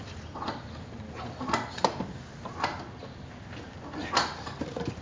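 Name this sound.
clamp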